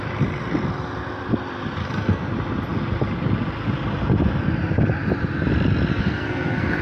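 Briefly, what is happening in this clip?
Tafe 45DI tractor's diesel engine running steadily at work in deep mud.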